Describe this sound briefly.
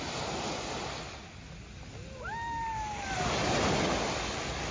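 Sea waves washing up the shore, swelling and ebbing in three surges.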